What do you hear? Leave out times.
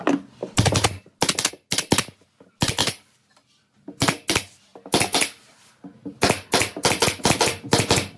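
Pine boards being nailed onto a glued wooden box frame: a long run of sharp strikes, some in quick clusters, with a few short pauses.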